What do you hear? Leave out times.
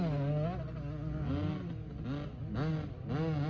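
Motorcycle engines running and revving, the pitch rising and falling.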